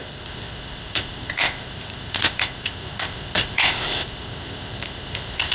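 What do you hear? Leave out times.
Balisong (butterfly knife) handles clacking as the knife is flipped open and closed.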